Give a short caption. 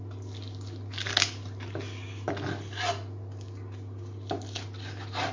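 Knife and carving fork cutting up a roast chicken on a wooden board: scattered short crunches and scrapes as the crisp skin and joints are cut, over a steady low hum.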